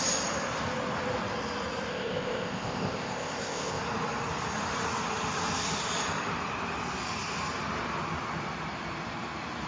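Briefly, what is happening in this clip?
Metro train approaching: a loud, steady rumble with a slowly falling whine and a few brief high squeals.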